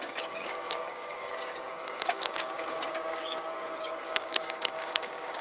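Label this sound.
plastic strands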